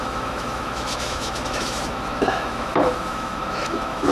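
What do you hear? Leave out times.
Paper towel rubbing and rustling against the rusty metal demister of a Harvest Right freeze dryer's oil vacuum pump as it is wiped clean.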